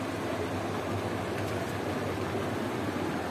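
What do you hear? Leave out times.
Shallow mountain stream running over rocks.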